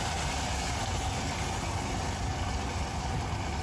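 A hot pot of sautéed onion, carrot and red lentils hissing and sizzling just after about a litre of water has gone in, slowly dying down while a wooden spoon stirs.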